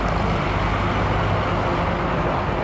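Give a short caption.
Aircraft engine noise.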